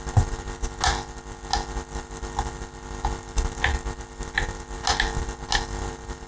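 Light, sharp clicks, about ten in all, irregularly spaced, with the loudest about half a second in.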